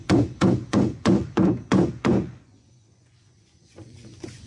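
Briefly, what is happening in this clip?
Claw hammer driving nails into timber on a wooden boat frame.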